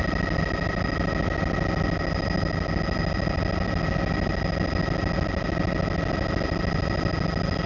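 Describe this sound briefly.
Helicopter heard from inside the cabin in flight: a steady drone from engine and rotors with a constant high-pitched whine over it.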